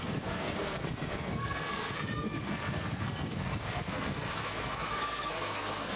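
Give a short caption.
Heavy rain pouring down on a street, with rainwater running along the road: a steady, dense hiss.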